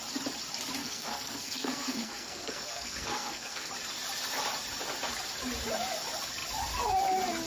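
Hot oil sizzling steadily in a wok as dough cakes deep-fry and batter is ladled in. A short wavering call sounds near the end.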